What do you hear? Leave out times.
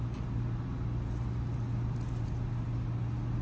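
Steady low mechanical drone, loud and unchanging, with a few faint clicks over it.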